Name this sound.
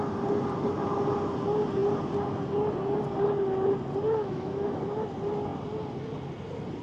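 hydroplane engine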